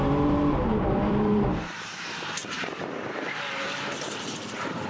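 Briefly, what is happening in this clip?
Drift cars sliding at full throttle: engines revving hard, climbing and dropping in pitch, with tyre screech.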